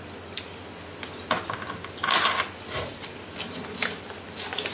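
A small Kinder Surprise toy packet being handled and unwrapped: scattered short crinkles and clicks, the loudest a little over two seconds in.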